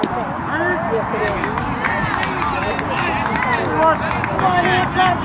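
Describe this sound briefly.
Several voices of players and spectators calling out and talking across a ballfield.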